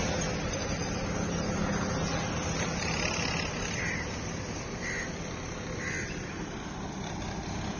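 Crows cawing a few times, about a second apart, starting around three seconds in, over a steady low background rumble.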